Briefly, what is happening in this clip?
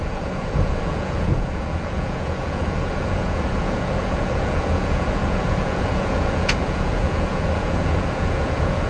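Boeing 737-800 cockpit noise while taxiing: a steady low rumble of the CFM56 engines and the rolling airframe.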